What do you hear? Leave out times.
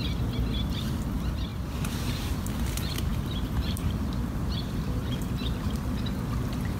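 Outdoor ambience: a steady low rumble with small birds chirping high and fast over it, and a few faint ticks.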